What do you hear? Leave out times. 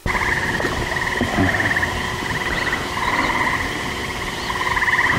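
A chorus of frogs trilling.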